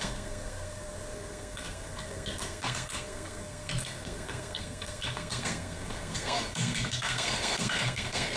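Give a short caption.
Typing on a computer keyboard: faint, irregular key clicks.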